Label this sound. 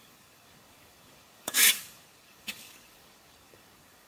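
clicks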